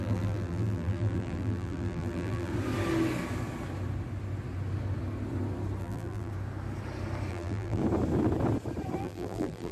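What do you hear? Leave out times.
Car engine and road noise heard from inside the cabin while driving, a steady low hum.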